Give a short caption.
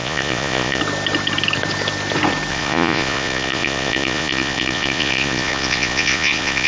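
Displaying male western capercaillie at a lek.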